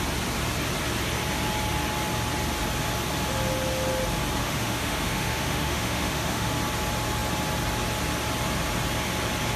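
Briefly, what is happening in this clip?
Steady hum and hiss of factory machinery.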